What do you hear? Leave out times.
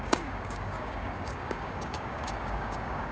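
Tennis balls struck by racquets: a few sharp pops scattered through the rally.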